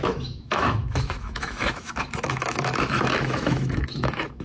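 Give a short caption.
Thin clear plastic clamshell packaging being pried apart and handled: irregular crinkling and scraping with sharp plastic clicks.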